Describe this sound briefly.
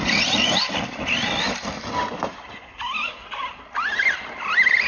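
Arrma Kraton 4S RC truck's brushless electric motor and drivetrain whining, the pitch rising and falling with repeated bursts of throttle, over tyre noise on dirt and gravel.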